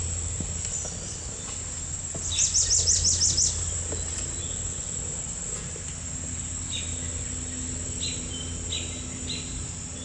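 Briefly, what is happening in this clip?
Summer garden ambience: insects keep up a steady high-pitched drone while birds give short scattered chirps.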